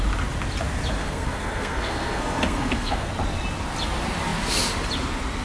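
Street ambience: a steady low rumble of traffic and wind, with short high bird chirps scattered throughout.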